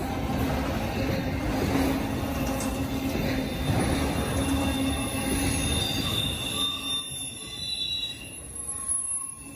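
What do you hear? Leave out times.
Freight train of autorack cars rolling past.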